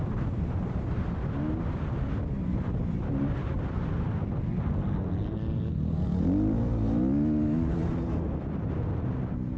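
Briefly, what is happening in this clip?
Motocross bike engine running hard, its pitch climbing and dropping again and again as the throttle is opened and closed.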